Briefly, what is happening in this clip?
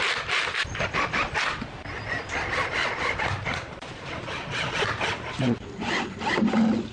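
Corded power drill driving long wood screws into pine pallet battens. The motor whine rises and falls with the trigger while the screw creaks and squeals as it bites into the wood, in repeated bursts.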